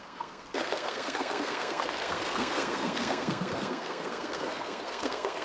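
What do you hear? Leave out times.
River water rushing over a shallow riffle as a steady hiss.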